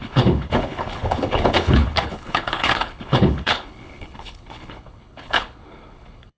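Foley handling sounds: clothing rustling and scuffing, with crackly clicks and scrapes as someone scrambles up and grabs a metal pole, then a single sharp knock about five and a half seconds in.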